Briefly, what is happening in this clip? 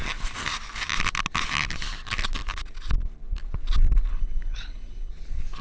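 Handling noise on a body-worn action camera as the wearer runs carrying a wooden pole frame.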